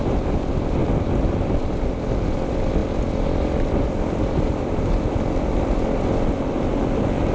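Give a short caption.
Honda CRF300 Rally's single-cylinder engine running at a steady cruise on a gravel road, mixed with wind rush and tyre noise from the gravel.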